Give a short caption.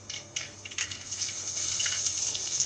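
Mustard seeds popping in hot coconut oil in a clay pot, a run of sharp separate crackles.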